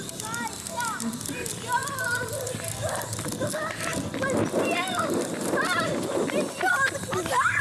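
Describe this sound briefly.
Excited shouts and calls from a young child, with other voices around.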